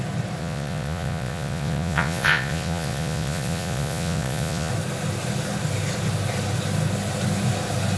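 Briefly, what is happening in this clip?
Wooden spatula stirring and scraping a thick masala in a non-stick kadai.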